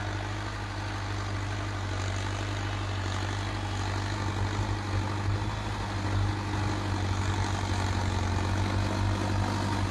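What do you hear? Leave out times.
Mahindra Arjun Novo tractor's diesel engine running steadily under load while driving a rotavator through the soil, growing louder as the tractor comes closer.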